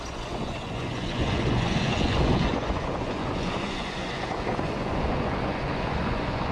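Dirt bike engine running while riding down a long, steep dirt track, mixed with wind and riding noise on the helmet-mounted microphone. It gets louder about a second in and then holds steady.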